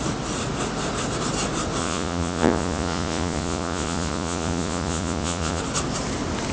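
Paintbrush laying oil paint on the painting in many short strokes, a soft scratchy brushing, with one brief knock about two and a half seconds in.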